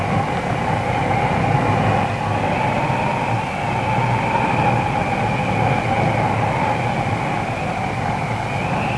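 Wind blowing steadily on an old film soundtrack: a slowly wavering whistle over a low hum.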